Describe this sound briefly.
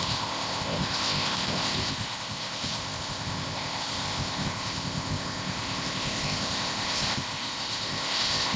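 Claas Lexion 630 combine harvester running steadily as it cuts wheat: a continuous engine and threshing-machinery drone.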